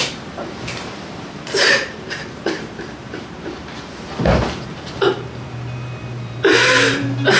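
A man sobbing and gasping in breathy bursts, the loudest two near the end.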